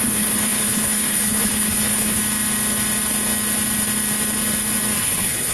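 Hobbywing Xerun Bandit 21.5T sensored brushless RC motor spinning unloaded on a motor analyzer during its timing test: a faint steady whine over a low hum. About five seconds in, the pitch falls and the sound dies away as the test finishes and the motor winds down.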